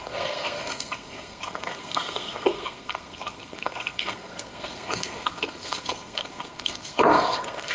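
Eating sounds: wooden chopsticks clicking and scraping against dishes while flaking grilled hairtail and stirring rice in a glass bowl, with soft chewing. A sharper click about seven seconds in is the loudest sound.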